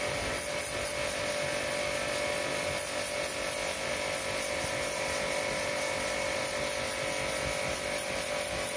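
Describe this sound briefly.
Pressure washer running steadily, its motor and pump giving a constant hum with a higher whine, while the water jet hisses against the coil of a split air conditioner's indoor unit during a jet cleaning service.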